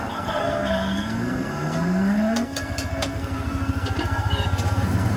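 A motor vehicle's engine revving up, its pitch rising over a couple of seconds, then running steadily with a rapid low pulsing. A few sharp clicks come about two and a half seconds in.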